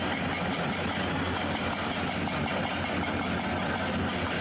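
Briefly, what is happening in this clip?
Hydraulic excavator diesel engines running steadily while digging hard limestone, with light irregular clicking on top.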